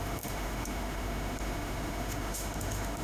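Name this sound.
soldering iron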